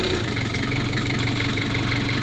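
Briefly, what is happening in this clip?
Forklift engine running and revving up and down as the machine moves about.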